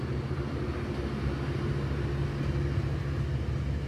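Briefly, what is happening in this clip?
Metrolink commuter train rolling past.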